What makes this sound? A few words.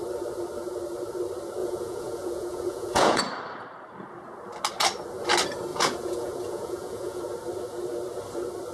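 rifle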